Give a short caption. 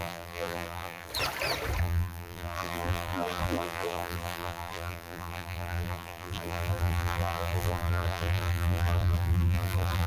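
Lake water lapping and splashing against shoreline rocks.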